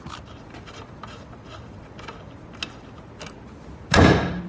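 Light metallic clicks of hands and tools on a spring-loaded snowmobile drive clutch, then about four seconds in a sudden loud metallic bang that rings briefly, as a part of the clutch lets go under spring pressure.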